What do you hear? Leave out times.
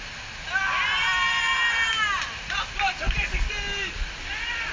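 Water rushing steadily down a rock chute into a pool. Over it, loud shouting from people.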